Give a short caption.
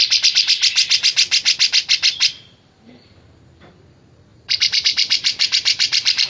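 Caged kapas tembak bulbul singing loudly.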